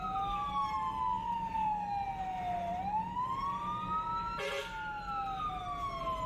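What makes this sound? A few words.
siren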